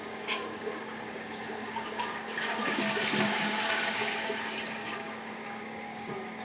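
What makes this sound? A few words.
water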